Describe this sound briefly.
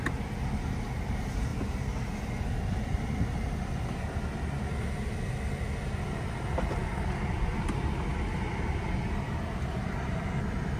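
Jeep Wrangler JL crawling along a rough dirt trail: a steady low rumble of engine and tyres.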